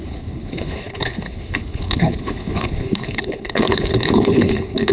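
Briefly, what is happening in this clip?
Wind rumbling on the microphone.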